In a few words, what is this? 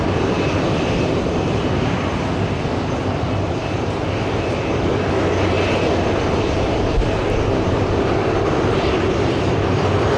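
jet engine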